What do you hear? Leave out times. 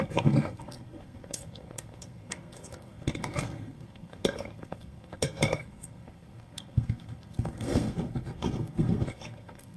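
A metal knife and fork clink and scrape on a ceramic plate, with close-up chewing of soft cooked food. Short scattered clicks and scrapes come at an uneven pace.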